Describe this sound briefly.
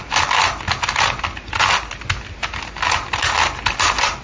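Plastic layers of a Crazy 3x3 Plus Mars puzzle cube being turned by hand: quick clacking in bursts of several turns, with short pauses between bursts.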